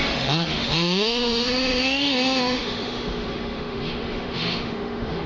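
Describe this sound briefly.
HPI Baja 5T 1/5-scale RC truck's small two-stroke petrol engine running and revving up and down over and over, its pitch rising and falling with each burst of throttle.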